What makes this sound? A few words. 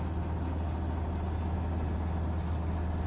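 tractor engine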